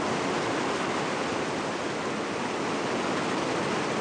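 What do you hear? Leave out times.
Steady rush of a fast mountain river running over rocks and rapids.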